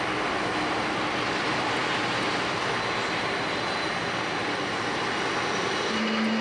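Jet engines of a four-engined Boeing 747-400F freighter, a steady rushing noise; near the end a low tone comes in and rises slightly in pitch.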